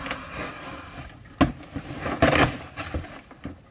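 Large cardboard shipping box being opened by hand: packing tape and cardboard scraping and tearing, with a sharp click about one and a half seconds in and a louder burst of tearing a moment later.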